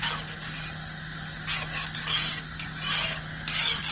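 Wire whisk stirring and scraping through a creamy sauce in a pan, in irregular strokes about once or twice a second.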